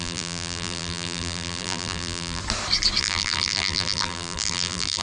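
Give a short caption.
A spoon stirring mayonnaise in a small ceramic bowl.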